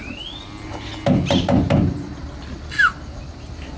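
Four sharp knocks in quick succession on the wooden body of a livestock truck holding a cow, starting about a second in. A short rising bird chirp comes just before them and a falling chirp follows near the end.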